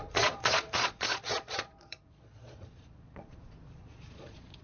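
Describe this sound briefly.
Metal parts and tools clinking and knocking as a small two-stroke engine is taken apart by hand.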